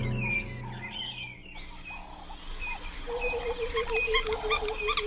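Many birds chirping, their short, quick calls overlapping. From about three seconds in, a lower call that wavers rapidly up and down joins them.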